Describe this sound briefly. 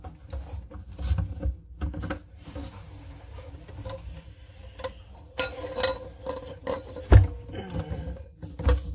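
A plastic sink drain trap and its slip nut and washer being handled and fitted onto the drain tailpiece: irregular clicks, taps and knocks of plastic parts, with dull low bumps.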